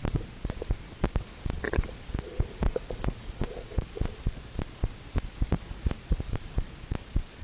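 Irregular sharp clicks and knocks heard underwater, several a second, with a few faint short tones in between.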